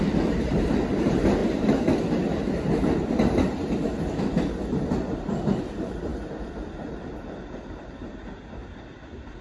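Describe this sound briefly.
A New York City subway train pulling out and accelerating past: its traction motors give a rising whine, and the wheels rumble and clatter over the rail joints. The sound builds to a loud passing rumble.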